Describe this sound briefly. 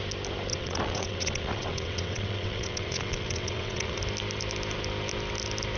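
Tormax 150 motorcycle engine running steadily while riding in the rain.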